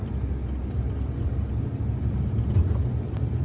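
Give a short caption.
Car driving up a hill, heard from inside the cabin: a steady low engine and road rumble.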